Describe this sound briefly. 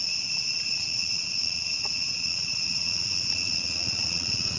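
A steady, high-pitched insect chorus drones without a break.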